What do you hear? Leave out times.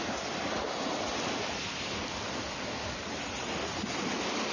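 Sea surf washing onto a sandy beach, mixed with wind buffeting the microphone, in a steady rushing noise that swells and eases.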